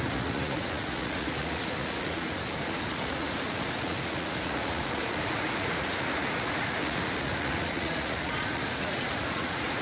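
Heavy rain falling steadily, a continuous even hiss of rain.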